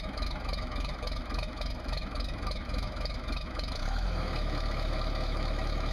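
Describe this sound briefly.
Cummins 4B3.9 four-cylinder diesel in an International TD7C crawler dozer, just started and running with an uneven, pulsing beat.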